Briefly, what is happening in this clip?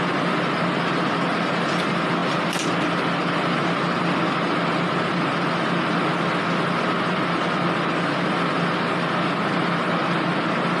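A steady background hum and hiss, like a fan or air conditioner running in the room, with a few faint clicks.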